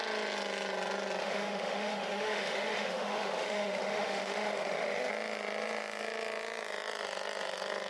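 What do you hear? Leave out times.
Diesel pickup truck engine held at high revs under full load, dragging a weight-transfer pulling sled.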